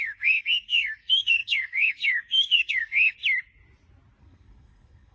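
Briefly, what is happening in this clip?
Chinese hwamei singing loudly.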